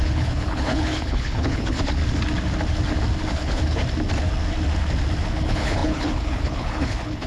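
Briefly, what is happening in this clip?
Mountain bike riding on a leafy dirt singletrack, picked up by a camera mounted low on the bike next to the knobby front tyre: tyre rolling noise, a steady low rumble and frequent small clicks and rattles from the bike over the bumpy ground.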